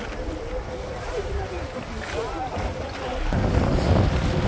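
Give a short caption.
Tour boat running through open sea, its hull throwing up churning water while wind buffets the microphone.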